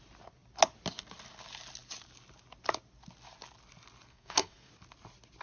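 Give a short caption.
Foam-bead slime being pressed and stretched by fingers: a crackly crunching of the beads.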